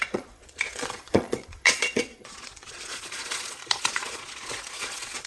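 A few sharp clicks and scrapes as the metal lid of a Funko Soda can is pulled open and the bagged figure taken out, then steady crinkling of a black plastic bag being squeezed and unwrapped by hand from about two seconds in.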